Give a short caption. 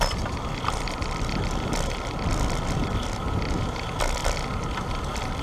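Bicycle on the move: steady rumble of wind and road noise on a rider-mounted action camera.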